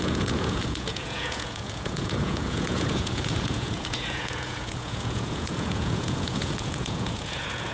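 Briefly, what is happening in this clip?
A dried-bracken tinder bundle with a cramp ball fungus ember inside catching fire and crackling, with scattered sharp pops, while a man blows long breaths into it to bring it to flame.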